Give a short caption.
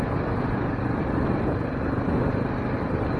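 Yamaha Raptor 700R sport quad's single-cylinder engine running steadily under way on a dirt trail, heard close up from on board, with only small changes in throttle.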